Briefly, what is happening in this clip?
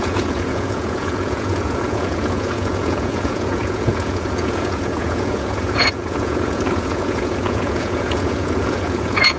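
Steady low kitchen background noise, like a pot simmering, with three sharp clicks as skewers, cheese and quail eggs are handled on a wooden cutting board.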